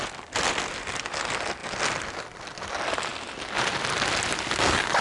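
Clear plastic packaging bag crinkling and rustling as a handbag is worked out of it. The crackle is irregular, with louder bursts at the start, about two seconds in, and near the end.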